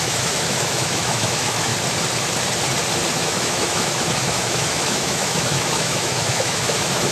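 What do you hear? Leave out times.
Steady rush of water pouring out of a concrete culvert into an irrigation channel.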